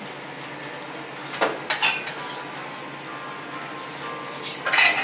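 Metal spatulas striking and scraping on a teppanyaki iron griddle: a few sharp metallic clinks about one and a half seconds in, then a longer cluster of clatter near the end.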